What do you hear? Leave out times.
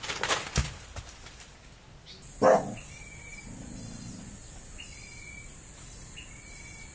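Leaves rustling and a sharp snap as a banana heart is cut from its stalk with a pole-mounted blade.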